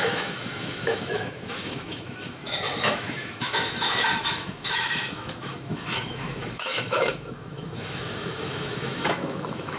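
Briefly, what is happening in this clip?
A ladle knocking and scraping against a metal cooking pot of boiling soup while it is stirred.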